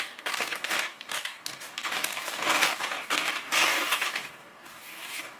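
Clear plastic packaging bag crinkling and rustling as it is opened and fabric shorts are pulled out of it, in irregular bursts that fade away about four and a half seconds in.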